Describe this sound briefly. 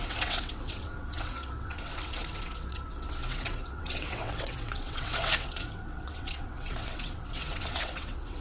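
Wet squelching and slopping of a hand kneading beef with yogurt, onions and spice paste in an aluminium pressure cooker.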